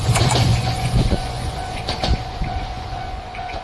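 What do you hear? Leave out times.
A level-crossing alarm rings with a steady repeating tone.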